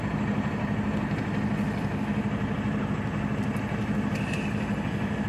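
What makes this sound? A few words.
truck engine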